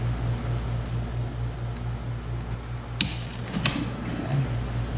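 Two sharp metallic clicks, about three and four seconds in, as wrenches are set on a connecting-rod bolt of a crankshaft standing upright on a stand, over a steady low hum.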